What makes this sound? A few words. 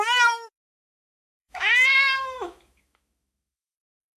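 cat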